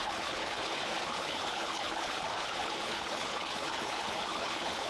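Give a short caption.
Water from a drain falling steadily into a small pond, splashing on the surface.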